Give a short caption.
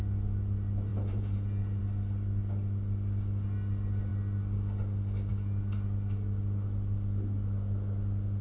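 Steady low electrical hum with evenly spaced overtones, unchanging throughout, with a few faint clicks.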